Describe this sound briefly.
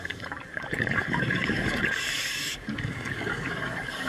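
Scuba regulator breathing heard underwater.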